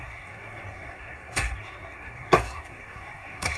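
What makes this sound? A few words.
wok stirring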